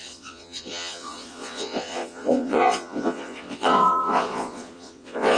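Knife and dishes being handled during food preparation: a few sharp knocks and clinks, one about three and a half seconds in ringing briefly, then a short scraping rustle near the end.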